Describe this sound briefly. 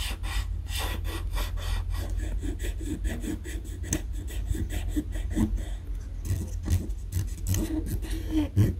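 Cotton swab and tissue rubbing and scratching over a plastic PS4 controller shell as it is cleaned, in many quick irregular strokes.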